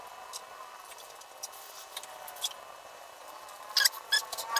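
Scattered light, sharp clicks and ticks, a few spaced out at first, then several in quick succession in the second half, over faint room noise.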